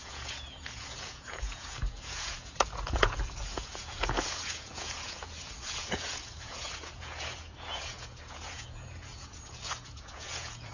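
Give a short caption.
Footsteps crunching and rustling through dry fallen leaves in a steady walking rhythm.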